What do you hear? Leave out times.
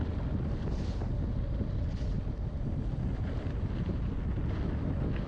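Steady wind buffeting an action camera's microphone over the low rumble of a mountain bike descending a rough trail at speed, with scattered clicks and knocks from the bike and trail.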